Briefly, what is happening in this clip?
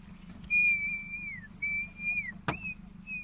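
Clear whistled notes at one high pitch.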